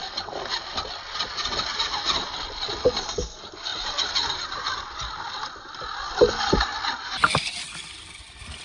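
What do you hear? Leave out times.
Small RC rock crawler's electric motor and geartrain whining as it climbs over rock, with occasional knocks of tyres and chassis against the stone.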